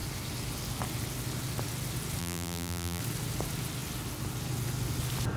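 Burger patties and buttered buns frying in bacon grease on a hot flat-top griddle: a steady sizzle with a few faint pops.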